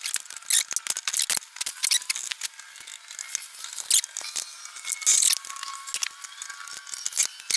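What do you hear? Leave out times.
Scattered metal clicks and light knocks from a drill press's chuck and chuck key as a drill bit is loosened, swapped and tightened, with the press stopped; a few sharper clicks stand out among the fainter ones.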